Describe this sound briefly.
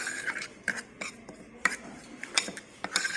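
Metal spoon stirring and scraping crushed red chili flakes in vinegar around a small bowl, giving irregular clinks and scrapes against the bowl.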